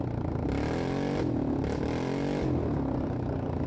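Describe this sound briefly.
Off-road vehicle engine running under changing throttle, revving up and easing off over and over, with bouts of clattering.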